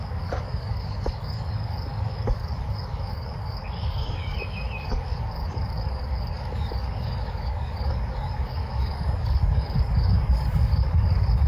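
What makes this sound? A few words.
diesel locomotive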